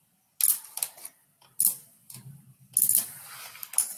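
A few sharp clicks about a second apart, the last a quick cluster of several, with a faint low hum between them.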